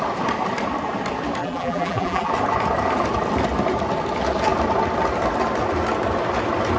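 O gauge model Class 37 diesel locomotive running past with a train of MGR hopper wagons: a steady engine-like running sound over the rumble of wheels on the track, a little louder midway as it comes closest.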